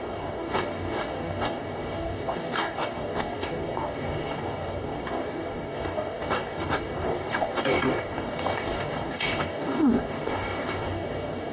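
A person chewing food with the mouth close to the microphone: faint wet chewing and small clicks, with a few louder mouth noises from about seven and a half seconds in, one of them a short falling hum.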